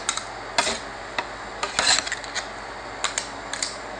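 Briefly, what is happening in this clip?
Two metal spatulas chopping and scraping ice cream on a cold stainless-steel ice-cream-roll pan, with rapid clicks of the blades on the steel.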